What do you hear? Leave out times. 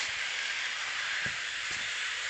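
1937 Scalecraft OO gauge electric toy train running on its original metal sectional track.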